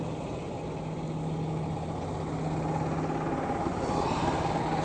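Twin radial piston engines of a Douglas DC-3 Dakota in flight, a steady low drone as the aircraft climbs away. A higher note comes up about four seconds in.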